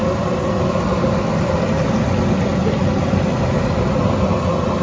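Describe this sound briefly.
Fish deep-frying in a wide, shallow pan of oil: a steady sizzle over a constant low rumble.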